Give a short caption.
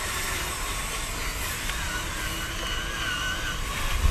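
Small electric motor of a radio-controlled model construction vehicle whining, its pitch wavering up and down as it works.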